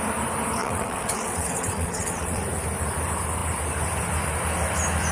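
Crickets trilling steadily at a high pitch, over a steady low hum.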